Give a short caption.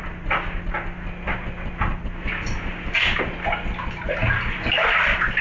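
Bathwater splashing and sloshing as a leather work boot is lowered into a full bathtub.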